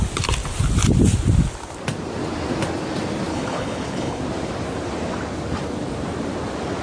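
Steady wind and lapping water noise from about one and a half seconds in. Before that, a low rumble of wind on the microphone with a few sharp clicks.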